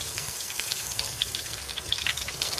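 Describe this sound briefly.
Crumb-coated eggplant fans deep-frying in a wok of hot oil, sizzling and crackling steadily; the sizzle swells louder at times.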